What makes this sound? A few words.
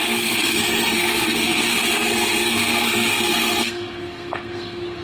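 welding arc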